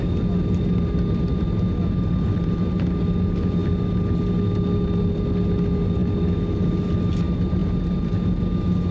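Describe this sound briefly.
Airbus A320 cabin noise: the engines and airflow make a steady, loud rumble with a hum of several steady tones.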